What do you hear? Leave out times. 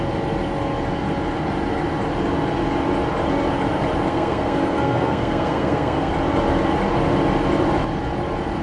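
Passenger train at a station, giving off a steady rumble with a constant hum.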